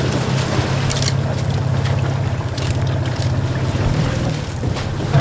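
Small boat's motor idling steadily, with a few light knocks about a second in and near the end.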